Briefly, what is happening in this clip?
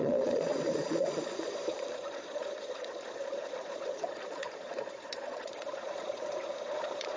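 A scuba diver breathing through a regulator, heard underwater.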